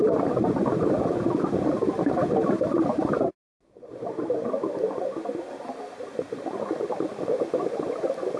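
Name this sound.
scuba bubbles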